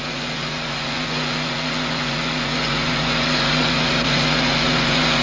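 A steady hum of several fixed pitches under an even hiss, slowly getting louder.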